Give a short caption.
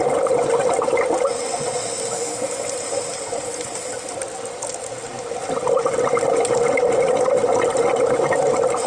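Scuba diver breathing through a regulator underwater.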